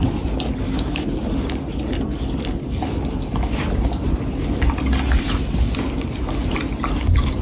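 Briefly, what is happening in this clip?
A dog eating cubes of watermelon, with wet, irregular chewing, biting and crunching of the juicy fruit.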